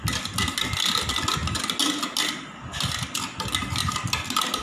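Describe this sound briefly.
Wire whisk beating egg and sugar in a metal bowl: a fast, continuous rattle of the wires striking and scraping the bowl's sides, pausing briefly a couple of times.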